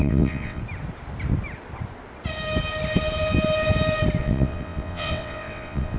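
Horn of a TEP70 diesel passenger locomotive: one long steady blast of under two seconds on a single note, then a short second blast about a second later. A low irregular rumble runs underneath.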